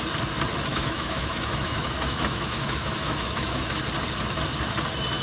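Ice-shaving machine running steadily, its blade shaving a block of ice into a bowl with a constant grinding hiss.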